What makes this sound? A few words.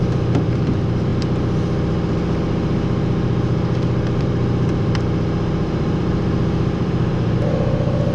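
machine hum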